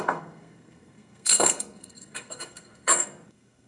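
A few sharp knocks and metallic clinks of hand tools and small steel parts: a soft-headed hammer and a spanner wrench being handled and the lock nut and lock washer worked off the shaft of a Viking internal gear pump. The first knock comes at the start with quick rattling repeats, then single clinks about one and a half seconds in and near three seconds, with lighter clicks between.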